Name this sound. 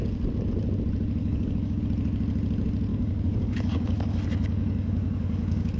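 motorcycle engine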